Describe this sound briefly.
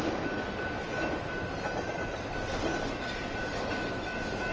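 A train rolling past, its wheels rumbling and clattering on the rails.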